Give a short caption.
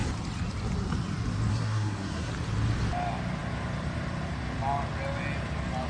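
Outdoor street sound in several short segments that cut in and out abruptly.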